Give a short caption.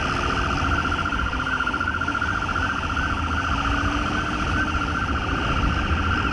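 Police motorcycle siren sounding continuously in a fast, steady warble, with wind rush and motorcycle engine noise underneath.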